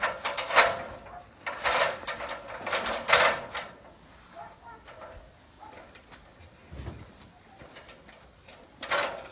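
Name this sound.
power drill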